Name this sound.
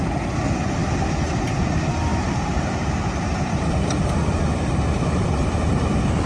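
engine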